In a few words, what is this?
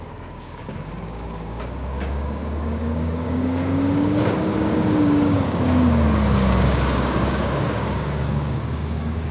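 garbage truck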